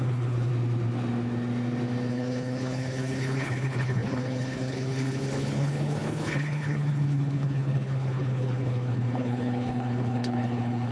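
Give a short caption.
Nissan Gazelle's turbocharged CA20DET four-cylinder engine running on track, heard from inside the cabin.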